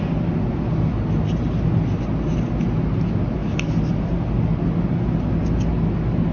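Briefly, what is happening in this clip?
Hard plastic toy doctor-set pieces clicking and tapping as they are handled and picked up, a few sharp clicks.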